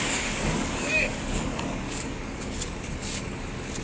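Steady rain falling, a continuous hiss with scattered faint taps of drops.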